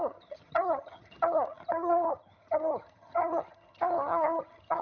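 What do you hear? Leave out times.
A hunting hound baying at a treed mountain lion.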